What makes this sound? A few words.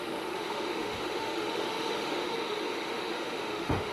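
kitchen appliance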